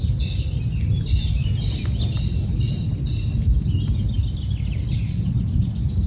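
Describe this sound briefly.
Many wild birds chirping and singing at once, their calls overlapping throughout, over a steady low rumble.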